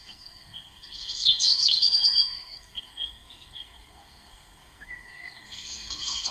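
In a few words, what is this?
paper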